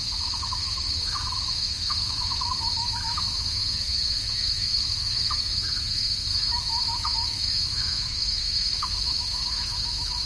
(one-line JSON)
{"title": "十六份產業道路, Hengshan Township - Morning in the mountains", "date": "2017-09-12 07:46:00", "description": "birds sound, Morning in the mountains, Insects sound, Cicadas sound, Binaural recordings, Sony PCM D100+ Soundman OKM II", "latitude": "24.75", "longitude": "121.16", "altitude": "227", "timezone": "Asia/Taipei"}